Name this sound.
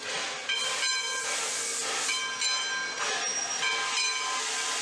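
locomotive bell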